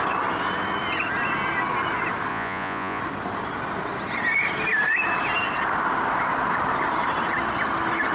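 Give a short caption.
Peregrine falcon chicks begging at the nest while being fed: faint, thin, high chirping calls that come and go over a steady background hiss.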